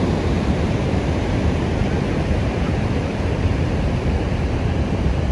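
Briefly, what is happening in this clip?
Steady rushing noise of the Montmorency Falls waterfall.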